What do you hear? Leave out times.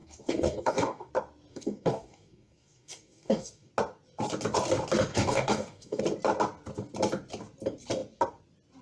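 Plastic sport stacking cups being rapidly stacked and unstacked on a table: quick clattering clicks and knocks as the cups slide together and tap down, coming in several fast bursts separated by short pauses.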